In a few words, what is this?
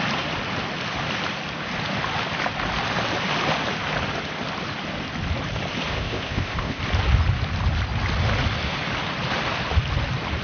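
wind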